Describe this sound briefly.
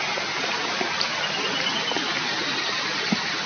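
Steady rain falling in forest.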